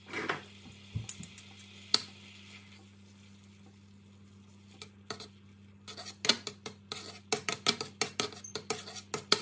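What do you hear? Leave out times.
Slotted metal spatula scraping and knocking against a wok while stirring coconut cream, which sizzles faintly as it is heated until it splits its oil.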